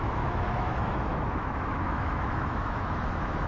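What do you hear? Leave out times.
Road traffic on a city boulevard: a steady wash of tyre and engine noise.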